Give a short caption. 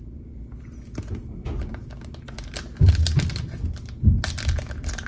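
Pokémon trading-card booster pack wrapper being torn open and crinkled.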